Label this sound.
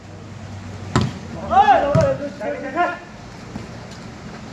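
volleyball game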